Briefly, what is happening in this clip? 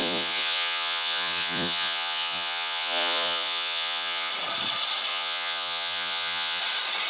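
Southern Railway S15 class 4-6-0 No. 506 steam locomotive starting away with a goods train.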